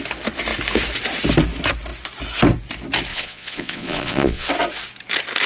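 Bubble wrap and paper packing being handled and pulled out of a cardboard box, with a few dull thumps and knocks, the loudest about two and a half seconds in. Paper crinkles near the end.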